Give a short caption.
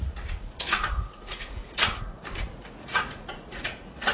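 Steel lifting chain and hooks clinking and clanking against a bare engine block while the block is rigged to an engine hoist: many short metallic clicks and rings, with a few dull thumps.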